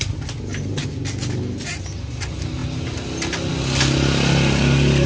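A motor vehicle engine running steadily, its low hum growing louder about three and a half seconds in. Scattered light clicks and taps come from metal engine parts being handled.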